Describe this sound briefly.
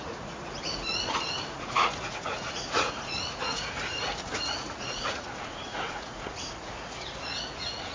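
A dog panting faintly, with a few short breathy bursts, against soft high chirping in the background.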